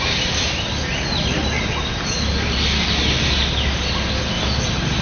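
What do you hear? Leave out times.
Woodland ambience: small birds calling with many short chirps over a steady low background rumble.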